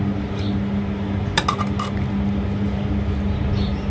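Steel ladle clinking against a karahi as chicken curry is scooped: a couple of quick clinks about one and a half seconds in, with fainter taps before and after, over a steady low hum.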